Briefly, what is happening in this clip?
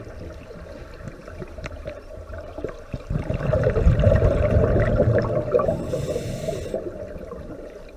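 Scuba diver breathing through a regulator, heard underwater: a short hiss on each inhale.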